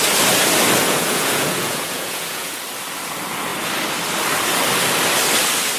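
Ocean surf washing against the shore, a steady rushing that fades in, swells twice and eases off near the end.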